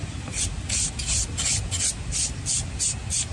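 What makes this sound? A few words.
paintbrush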